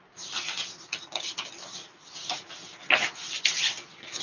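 Irregular rubbing and scratching sounds close to a microphone, with a few louder scrapes about three seconds in.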